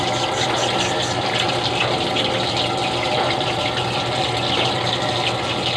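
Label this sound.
water tap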